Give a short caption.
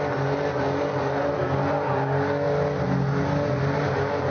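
Several demolition derby car engines running loud and revving up and down, their pitch rising and falling.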